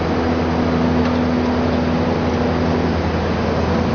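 Steady mechanical noise of large barn ventilation fans running together with the Mensch sand bedding truck's engine, with a steady hum that holds for about three seconds.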